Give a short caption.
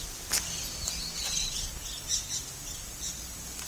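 Birds chirping now and then over a steady low outdoor rumble.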